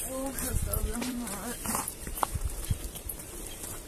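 A person's voice saying a few short phrases, mostly in the first half.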